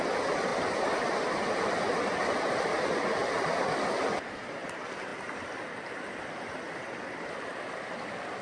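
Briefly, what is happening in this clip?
Flowing river water, a steady rushing hiss.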